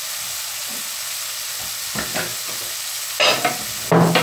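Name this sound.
spatula and pan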